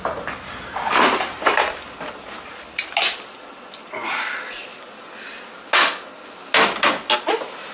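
Kitchen handling sounds: short, sharp clinks and knocks of a glass and jars being handled at an open refrigerator. The loudest knock comes about five and a half seconds in, followed by a quick cluster of smaller ones about a second later.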